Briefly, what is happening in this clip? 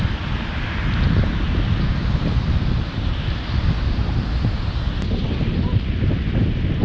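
Wind buffeting the camera microphone in uneven gusts, over a steady wash of shallow sea water.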